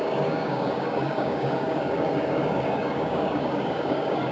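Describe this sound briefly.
Steady drone of a jet airliner in flight, heard inside the cabin: engine noise and rushing air, with a faint steady hum.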